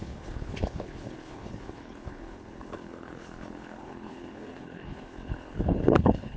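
Aventra electric multiple unit moving slowly, its traction equipment giving a low pitched hum whose tones shift as it goes. A thin high whine comes in near the end, and a loud thump comes just after.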